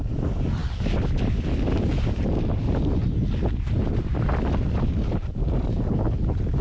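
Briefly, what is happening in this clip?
Wind buffeting the camera microphone of a skier descending a steep snow chute, mixed with the hiss and scrape of skis sliding over packed snow.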